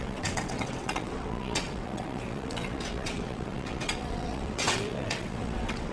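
Light, irregular clicks and clinks of cutlery and plates at a dining table, the strongest about four and a half seconds in, over a steady low background hum.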